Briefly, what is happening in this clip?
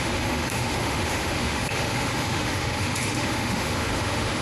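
Spiced chai boiling hard in a small aluminium saucepan: a steady bubbling rumble, with a few light clicks.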